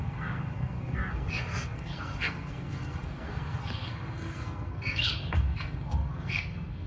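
Birds calling outdoors: short, scattered calls repeating throughout, over a steady low rumble.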